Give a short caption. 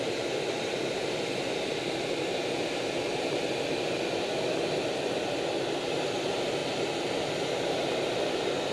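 Aircraft engine noise: a loud steady drone with a low hum from an E-2 Hawkeye's turboprops on a carrier deck.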